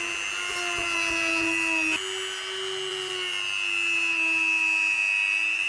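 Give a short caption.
Handheld rotary tool running at high speed, its small wire brush and sanding drum grinding rust off the metal frame of a hand drill. A steady high whine that jumps slightly in pitch a few times.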